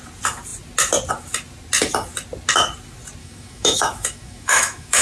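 A spoon clicking and tapping against containers as turmeric is spooned out: a dozen or so short, light clicks spread unevenly, the loudest about four and a half seconds in.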